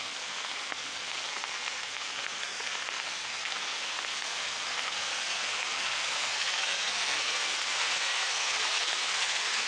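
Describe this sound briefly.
Steady rain falling on rocks, concrete and grass, with many small sharp drop sounds.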